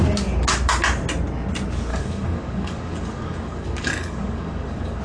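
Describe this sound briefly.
Chopsticks and tableware clinking and knocking on a dining table during a meal.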